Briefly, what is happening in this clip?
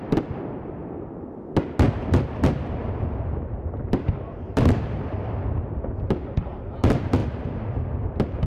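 Daytime fireworks display.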